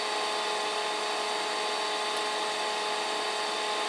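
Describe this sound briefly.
Steady machine hum with several high, unchanging whining tones over a light hiss.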